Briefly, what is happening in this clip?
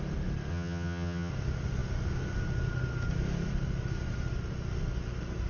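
Small motor scooter's engine running steadily as it is ridden at low speed, with wind and road noise on the helmet microphone.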